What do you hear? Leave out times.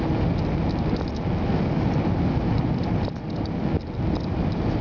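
Steady rush of wind and road noise on a bicycle-mounted camera while riding fast on smooth asphalt, strongest in the low rumble, with scattered light rattling ticks.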